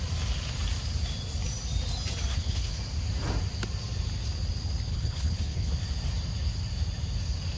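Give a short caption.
Steady high-pitched drone of a forest insect chorus, over a low steady rumble, with a few faint clicks and rustles.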